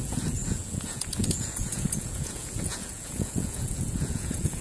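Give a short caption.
Mountain bike riding down a rough dirt singletrack, heard from a camera on the bike or rider: an uneven rumble of tyres over bumpy ground with frequent knocks and rattles as the bike jolts.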